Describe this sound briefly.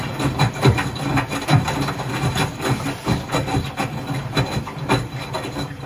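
Miele W 426 front-loading washing machine tumbling its wash: the drum motor hums while the laundry swishes and knocks inside the turning drum.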